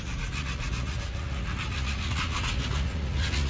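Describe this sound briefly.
Teak wood being sanded: a steady abrasive rubbing with a fine, rapid pulse.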